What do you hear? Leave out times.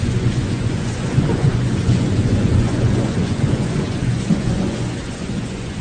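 Thunderstorm.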